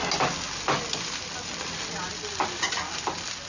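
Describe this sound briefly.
Seafood pajeon sizzling in oil in a frying pan while a slotted metal spatula scrapes and presses it against the pan.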